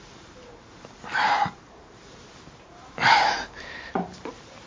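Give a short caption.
A man's forceful, straining breaths, one with each rep of a set of seated dumbbell lateral raises.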